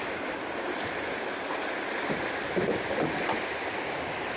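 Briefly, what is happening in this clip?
Steady rush of river water moving past a drift boat.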